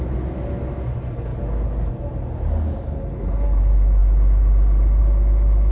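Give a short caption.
Truck engine and road noise heard from inside the cab while driving, a steady low drone that swells louder several times as the engine pulls.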